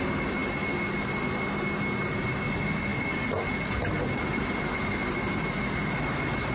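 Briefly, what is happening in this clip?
Two-colour injection moulding machine running.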